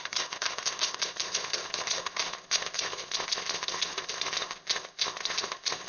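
Typewriter keys clacking in a quick, irregular run of several strokes a second, with a couple of brief pauses.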